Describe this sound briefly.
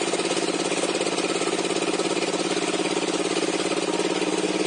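Homemade table saw's circular blade and its drive motor running under load while ripping an old mahogany beam lengthwise.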